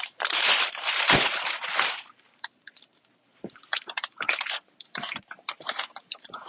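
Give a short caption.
Crunching and crackling handling noises.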